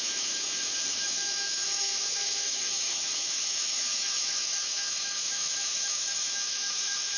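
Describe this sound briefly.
CNC router spindle running at high speed while its bit carves a relief pattern into a wood board: a steady high hiss of cutting with a faint steady whine underneath.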